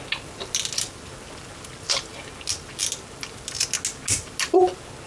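Snow crab leg shell cracking and snapping as it is broken open by hand to get at the meat: a series of sharp, separate clicks, the loudest a little past four seconds in. A brief hum of voice follows just after it.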